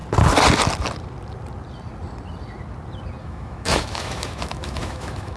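Close rustling and crunching of grass and soil as a screw-in swing set ground anchor is worked into the ground by hand. There is a loud rustle about half a second in and a shorter one about three and a half seconds in.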